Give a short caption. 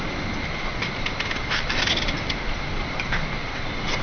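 Raw green mango being cut with a large hand-held knife.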